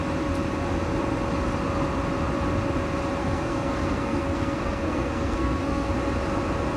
Trg Svobode, Maribor, Slovenia - maribor2012 landmark: cona b
on several sites in the city for maribor2012 european capital of culture there are large inflated lit globes on trapezoidal wooden constructions. they are kept inflated with a constant fan that blends with the surrounding soundscape.
14 June 2012, ~18:00